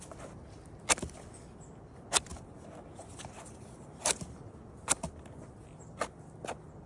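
Knife blade cutting and shaving the dirt-caked base off a firm king bolete (porcini) stem: about eight short, sharp strokes, roughly one a second.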